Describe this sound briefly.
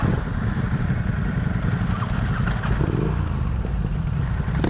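Triumph Thruxton 1200 parallel-twin motorcycle engine pulling away and accelerating hard through several gears, its pitch climbing and dropping back at each shift, with wind rushing past at speed.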